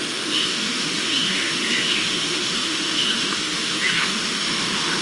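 Bush ambience: a steady, evenly pulsed high insect chirping, with a few faint bird chirps scattered through it.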